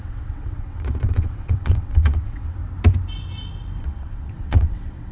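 Typing on a computer keyboard: scattered, irregular keystrokes.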